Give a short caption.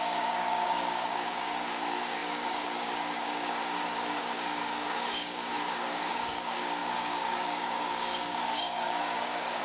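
Black & Decker 6-inch bench grinder with a 1/3 HP induction motor running steadily while the mushroomed end of a drawknife's rat-tail tang is ground off against the wheel.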